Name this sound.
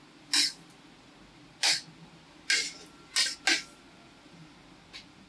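cutlery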